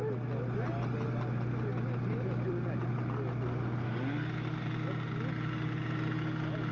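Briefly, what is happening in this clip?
A fire apparatus engine running steadily.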